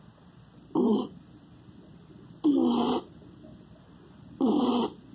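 A sleeping dog snoring, three snores about two seconds apart, each with a wavering pitched tone and a hissy edge.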